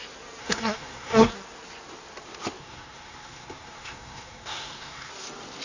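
Honeybees humming steadily over an open hive. A sharp crack about one and a half seconds in and a lighter click near the three-second mark come from a metal hive tool prying a frame loose.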